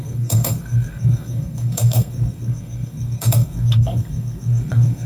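A few sharp clicks at a computer, mostly in close pairs about a second and a half apart, over a low steady hum.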